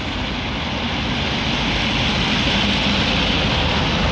Soundscapes > Urban
Car driving by recorded in an urban area.
car, traffic, vehicle